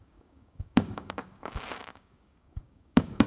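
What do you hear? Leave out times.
Aerial firework shells bursting in quick succession, heard from close range.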